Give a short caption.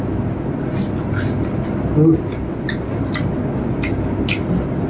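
Close-up eating sounds of a person eating rice with his fingers: scattered small wet mouth clicks and smacks over a steady low hum.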